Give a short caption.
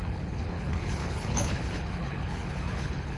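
Steady low engine and road rumble heard from inside a moving vehicle, with a few brief higher-pitched noises over it.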